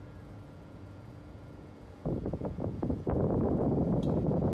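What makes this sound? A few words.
chafing dish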